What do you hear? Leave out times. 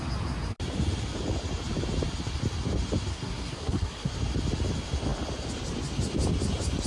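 Steady city traffic: vehicles running on the road and the elevated expressway.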